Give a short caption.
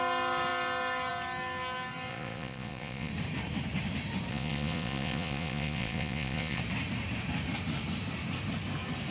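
Freight train passing close by: the lead Union Pacific diesel locomotive's air horn sounds three long blasts.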